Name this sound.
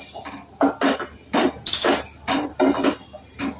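spoon stirring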